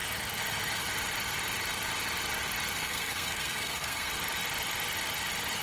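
Jeep Compass engine idling steadily under the open hood, with the A/C compressor engaged and the air conditioning on high.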